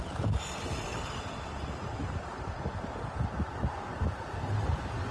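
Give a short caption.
Road traffic noise heard from inside a vehicle: a steady engine and road rumble.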